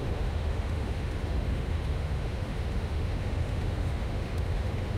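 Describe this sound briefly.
Small shallow stream running as it refills after a blockage upstream was cleared: a faint, steady rush of flowing water with scattered small ticks of trickles and bubbles.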